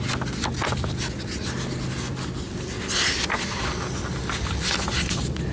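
Paper rustling and pages being handled and turned in a worn, loose-bound reference book, with one sharp tap about a second in, over a faint steady low hum.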